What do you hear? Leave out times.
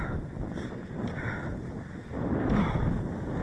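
Cross-country skiing.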